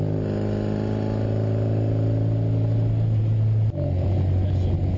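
Dutchspeed-built A-series race engine (under 1400cc, Weber 45 carburettor) in a classic Mk1 Mini, running under load on the road, heard from inside the cabin. Its note climbs slowly, then changes abruptly about four seconds in to a slightly lower, rougher note.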